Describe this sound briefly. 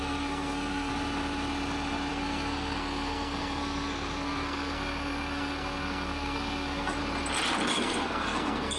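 Vehicle engine idling with a steady, even hum, over the wash of street traffic, with a few short metallic clinks.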